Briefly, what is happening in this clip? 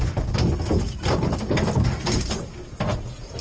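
Irregular knocks and thumps against a fibreglass boat's side and deck while a hooked fish is landed, with wind buffeting the microphone.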